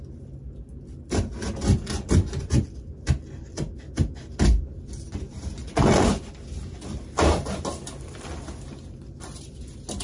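Cardboard shipping box being cut open at one end with a utility knife and the flap pulled back: irregular scraping and tearing rasps from about a second in, the loudest a long rasp a little past halfway and a sharp one soon after.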